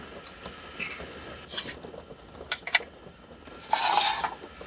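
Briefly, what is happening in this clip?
A dog eating from a metal bowl: rapid clinks and crunches against the bowl.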